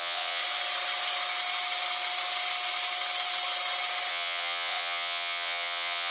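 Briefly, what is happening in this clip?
Metal lathe running with its cutting tool turning down a shaft, a steady whine over an even hiss.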